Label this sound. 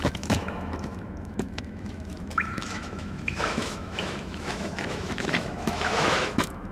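man's voice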